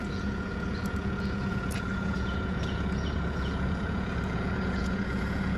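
A steady mechanical hum, like a motor running, with a few faint ticks over it.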